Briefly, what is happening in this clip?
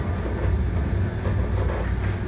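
MBTA Green Line light rail car running along the track, heard from inside the passenger cabin: a steady low rumble.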